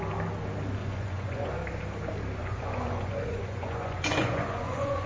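Nimki frying in hot oil in a wok, with a faint sizzle. A steel slotted spoon clinks sharply once against the pan about four seconds in, as the fried pieces are lifted out.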